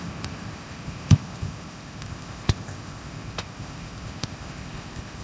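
Football being passed back and forth with the feet: a run of sharp thuds of boot on ball, roughly one a second, over a steady low background noise.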